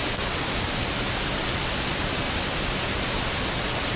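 Steady, even hiss of background noise, with nothing else heard: the recording's noise floor in a pause between words.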